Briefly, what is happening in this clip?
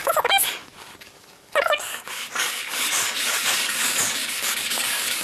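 Back of a steel wood chisel rubbed in repeated back-and-forth strokes on wet 1000-grit sandpaper, a steady scraping as the back is lapped flat.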